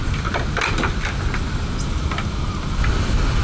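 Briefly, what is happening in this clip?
Surfboards being lifted out of a pickup truck bed: scattered light knocks and clicks.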